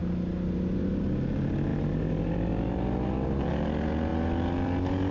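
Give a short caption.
BMW R1250GS boxer-twin engine through an aftermarket SC-Project SC1-R GT exhaust, heard from the rider's seat: running at part throttle through the bends.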